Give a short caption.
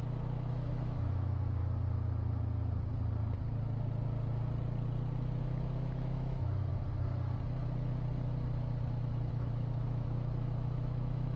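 Motorcycle engine running at cruising speed with steady wind and road noise; its pitch drifts gently up and down as the throttle changes.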